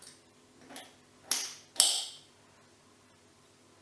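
Glass lid being set onto a filled Weck jar over its rubber ring: a couple of light taps, then two sharper glass clinks about one and a half and two seconds in, the second ringing briefly.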